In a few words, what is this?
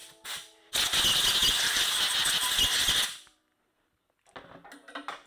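air blowgun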